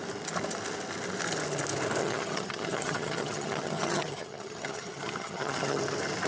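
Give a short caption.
Electric unicycle rolling along a dirt trail: the tyre crunching and crackling over dirt and gravel, under a steady hum from the hub motor.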